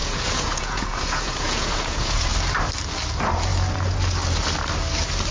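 Apple tree leaves and branches rustling and crackling as Gala apples are picked by hand, with many small snaps and clicks.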